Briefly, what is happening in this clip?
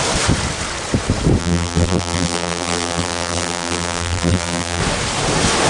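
Gusty wind buffeting the microphone over small sea waves washing and breaking against a rocky shore and sandy strip.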